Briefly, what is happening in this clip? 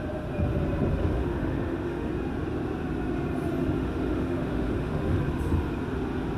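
Seoul Line 8 subway train running along a station platform, heard from inside the car: a steady rumble of wheels on rail with a motor whine that slowly falls in pitch as the train slows, and a few low thumps.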